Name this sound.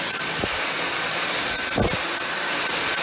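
vacuum cleaner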